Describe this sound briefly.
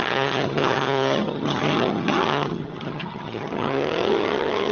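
Off-road hill-climb buggy engines revving hard.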